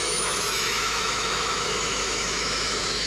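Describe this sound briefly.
Sandblasting nozzle firing abrasive at a stone window sill: a loud, steady hiss of air and grit, running through a bigger nozzle that proves too big, too much blast for the job.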